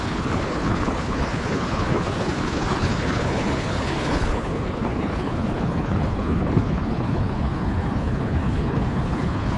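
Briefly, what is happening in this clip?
Rough sea surging and breaking, a steady rushing noise, with wind buffeting the microphone.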